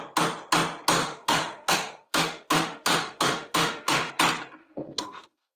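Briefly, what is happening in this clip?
A small 9-ounce hammer tapping a thin steel putty knife wedged under an old glued-on repair, working it in to pop the glue loose.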